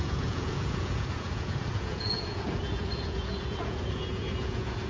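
Motorbike and scooter engines running in a queue at a petrol pump, a steady low rumble. About two seconds in a steady mid-pitched hum joins it.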